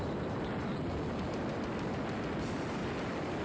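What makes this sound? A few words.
wind noise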